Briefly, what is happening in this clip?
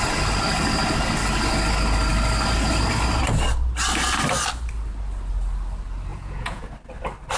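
Cordless drill turning a long spade bit through an RV roof, the motor running steadily.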